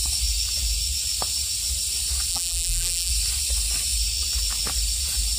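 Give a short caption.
Steady high-pitched insect chorus over a low rumble.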